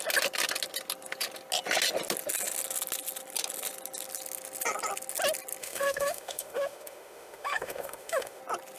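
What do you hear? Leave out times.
A utensil clicking and scraping against a glass mixing bowl as egg is beaten, in irregular bursts of clinks, with crinkling of plastic and paper bags being handled and emptied into the bowl. A faint steady hum runs underneath.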